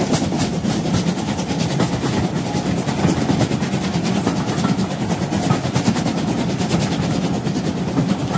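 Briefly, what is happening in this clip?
Steam locomotive running on rails.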